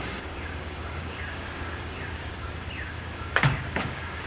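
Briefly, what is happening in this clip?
Dishes on a tray set down on a table.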